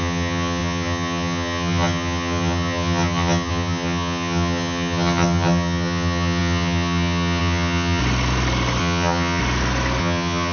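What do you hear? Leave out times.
Ditch Witch stand-on mini skid steer's engine running steadily while its loader bucket moves soil.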